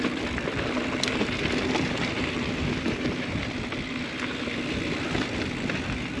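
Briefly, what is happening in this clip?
Mountain bike coasting downhill on a dirt trail: a steady buzz from the rear hub, with tyre noise and scattered clicks and rattles over bumps.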